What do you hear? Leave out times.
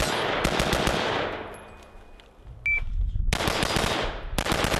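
Geissele URGI 5.56 mm AR-15-type rifle fired in two rapid strings of shots, each shot echoing.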